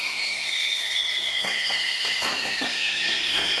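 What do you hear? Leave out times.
Ground fireworks burning.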